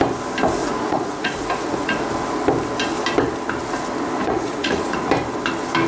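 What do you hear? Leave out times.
Chopped onions, shallots and garlic sizzling in oil in a stainless steel pan.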